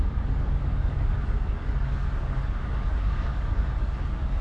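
Steady low vehicle rumble with a faint hiss above it, with no separate knocks or swells.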